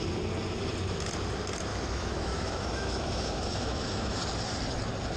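Street traffic on a wet road: a passing pickup truck's engine fades out in the first moment, leaving a steady traffic hiss.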